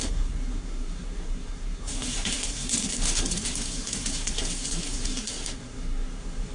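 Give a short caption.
Electric arc welding on wrought-iron scrollwork.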